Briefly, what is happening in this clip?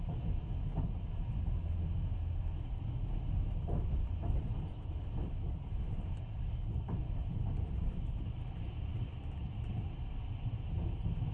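Long-distance passenger train running, heard from inside the carriage: a steady rumble of wheels on the rails.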